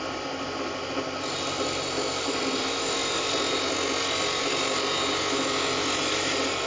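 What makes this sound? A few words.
wood lathe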